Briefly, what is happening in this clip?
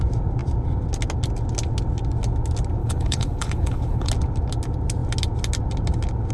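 Steady low hum of a stopped car's idling engine heard inside the cabin, with many small irregular clicks and rattles.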